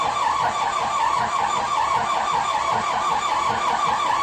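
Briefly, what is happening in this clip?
Zetor 6245 tractor's four-cylinder diesel engine running steadily just after a cold start at −3 °C, with a fast, even firing beat. This is a worn engine that is due for an overhaul.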